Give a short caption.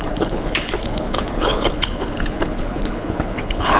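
Close-miked cracking and crackling of a large soy-sauce-marinated prawn's shell as gloved hands pull it apart and peel it. Many small sharp clicks run through, with several louder crunches.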